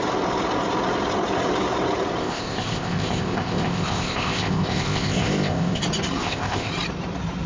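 Metal-cutting machinery running with a steady hum: a gear-hobbing machine cutting helical gear teeth, then a lathe turning while a flat file scrapes against the spinning steel workpiece.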